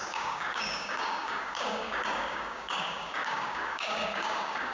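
Table tennis rally: the ball clicking off bats and table in quick alternation, about three hits a second, each hit ringing briefly and echoing in a large hall.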